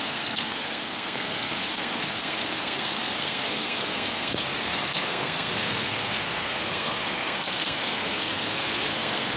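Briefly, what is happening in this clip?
Steady rain falling onto a flooded paved yard, with scattered sharp taps of drops striking close by.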